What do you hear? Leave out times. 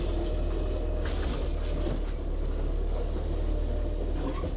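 Automated side-loader garbage truck's diesel engine running with a heavy low rumble and a whine that drifts up and down in pitch, broken by a number of sharp clanks and knocks.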